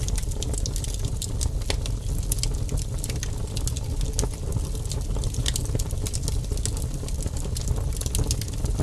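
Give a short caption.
Fire burning, a steady low rumble with constant crackling of small sharp snaps.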